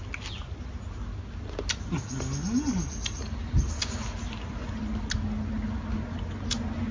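A man chewing crisp unripe green mango, with scattered crunching clicks, while humming a low, closed-mouth 'mmm' of enjoyment: a short hum that rises and falls about two seconds in, then a longer steady hum.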